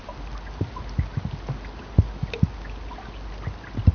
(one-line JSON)
{"title": "St Mary's Church, Swaythling, Southampton, UK - 035 Rainwater", "date": "2017-02-04 21:00:00", "latitude": "50.94", "longitude": "-1.38", "altitude": "10", "timezone": "GMT+1"}